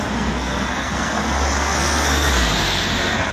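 Road traffic noise: a vehicle passing on the street, its tyre and engine noise swelling about one and a half to two and a half seconds in, then cutting off suddenly just before the end.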